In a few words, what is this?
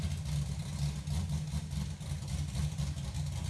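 car engine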